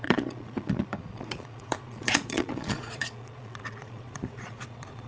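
A small screwdriver clicking and scraping against a butane torch's plastic housing as it is pried at the seam to open the case, with a close run of clicks in the first three seconds and occasional single ticks after. A steady low hum sits underneath.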